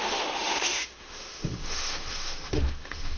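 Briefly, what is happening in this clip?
Close-miked eating.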